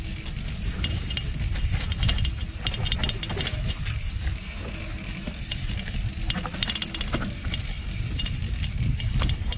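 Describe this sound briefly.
Mountain bike riding over a dirt trail covered in dry leaves, the bike rattling and clicking over bumps. A heavy low rumble of wind and ride vibration on the microphone runs under it.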